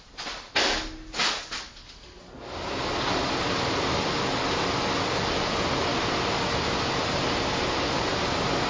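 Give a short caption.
A few light clicks and knocks.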